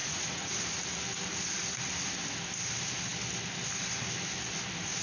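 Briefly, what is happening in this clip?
Plastic-gloved hands squishing and kneading marinated chicken with soaked bread in a steel bowl, over a steady hiss and low hum.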